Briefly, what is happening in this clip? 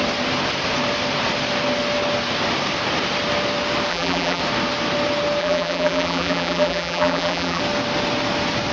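Raisin processing line machinery running: a steady, even rush of blower fan and electric motor noise with a steady mid-pitched hum in it.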